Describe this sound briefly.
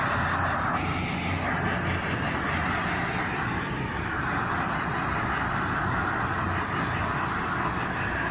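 Handheld gas torch burning with a steady hiss as its flame is played over wet epoxy resin.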